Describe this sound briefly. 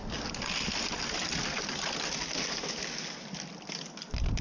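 Pruning saws cutting dead American elm branches, with dead wood cracking and snapping at irregular intervals.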